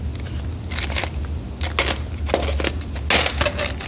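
Clear plastic tube packaging of a craft kit being handled and pried open: rustling plastic with a few sharp clicks and snaps, the loudest about two and three seconds in.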